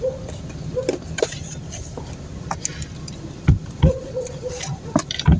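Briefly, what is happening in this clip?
Car engine idling, heard inside the cabin, with a scattered run of sharp clicks, knocks and light rattles from small things being handled in the car.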